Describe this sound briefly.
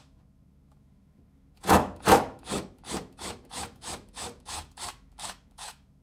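Milwaukee cordless drill/driver with a T25 Torx bit backing out the screws of a refrigerator's center door hinge.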